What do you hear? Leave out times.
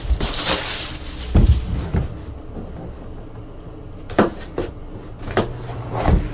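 Cardboard jersey boxes being handled and one opened.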